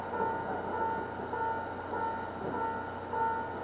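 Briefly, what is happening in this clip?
Diesel railcar heard from its driver's cab, its engine idling at the platform.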